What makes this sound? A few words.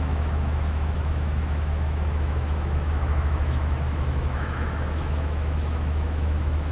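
insects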